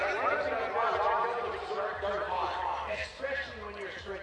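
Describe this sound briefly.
Voices in the background speaking without clear words, softer than a close microphone voice.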